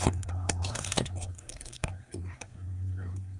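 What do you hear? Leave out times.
Crackling and rustling handling noise as a phone is moved about in the hand.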